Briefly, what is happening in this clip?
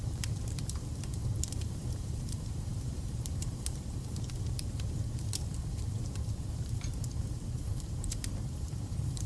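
Wood logs burning in a fireplace: a steady low rumble with frequent sharp crackles and pops scattered throughout.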